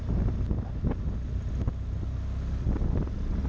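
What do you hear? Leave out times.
Wind buffeting the helmet-mounted microphone in irregular gusts, over the steady low running of a BMW R 1200 GS motorcycle's boxer twin engine.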